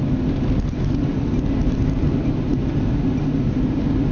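Steady road noise heard inside a moving car: the tyres rumbling on a coarse, big-stone chip-seal road surface, over the engine's hum.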